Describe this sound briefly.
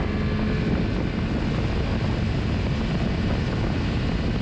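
Kawasaki Z900RS Cafe's inline-four engine running under way at steady revs, over heavy wind and road rush.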